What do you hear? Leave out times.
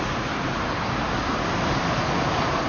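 Steady road traffic noise.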